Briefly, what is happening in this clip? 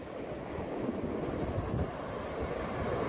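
Ocean surf breaking and washing up the sand, with wind buffeting the microphone.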